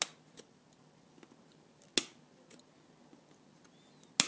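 Wire cutters snipping the thread that binds the feathers of a Yonex AS-40 feather shuttlecock. There are three sharp snips about two seconds apart, with a fainter click soon after the first.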